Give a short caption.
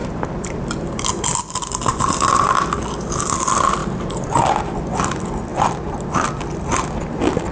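Close-miked crunching and chewing of fried, sugar-coated dried chili pepper chips (gochu-twigak): crisp bites and dense crackly chewing.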